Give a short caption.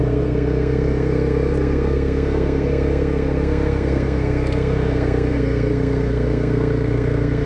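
Honda CBR300R's single-cylinder engine running at a steady, unchanging engine speed while riding, with a constant hiss of wind and road noise.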